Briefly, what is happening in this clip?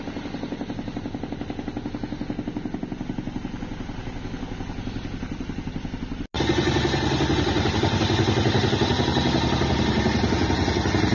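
CH-47 Chinook twin-rotor heavy-lift helicopter hovering close by: steady heavy rotor and turbine noise with a fast, even blade beat.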